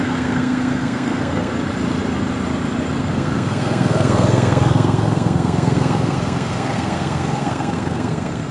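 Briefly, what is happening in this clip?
An engine running steadily nearby, its low hum dropping in pitch for a while and rising again with a swell in loudness late on, over a thin steady high tone.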